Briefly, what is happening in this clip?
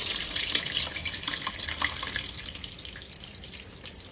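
Water and soaked mung beans pouring from a bowl into a stainless steel mesh colander, splashing and draining into the steel bowl beneath.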